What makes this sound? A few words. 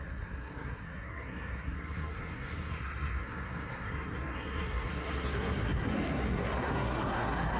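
vehicle engine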